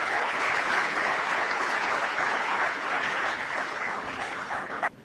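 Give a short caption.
Audience applauding.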